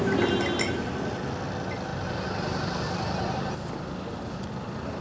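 Steady hum of road traffic, with a few light clinks in the first second.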